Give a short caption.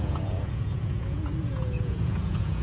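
Steady low rumble of road traffic (cars, minibuses and motorbikes) with a few faint clicks scattered through it.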